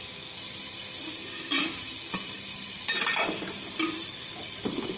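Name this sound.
frying onions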